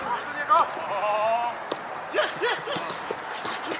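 Players' shouts and calls from across an outdoor football pitch. Between the calls come a few short, sharp knocks.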